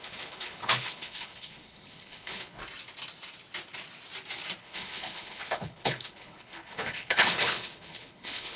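Willow rods rustling and clicking against one another as a bundle of them is handled, with sharp knocks about half a second in and about five and a half seconds in, and a denser rustle near the end.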